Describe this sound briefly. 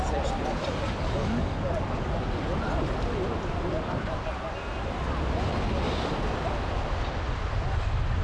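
Low, indistinct voices of the outrigger canoe crew over a steady rumble of wind on the microphone, with no paddling strokes.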